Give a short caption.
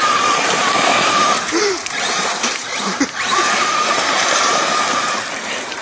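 Radio-controlled car spinning its wheels on loose gravel.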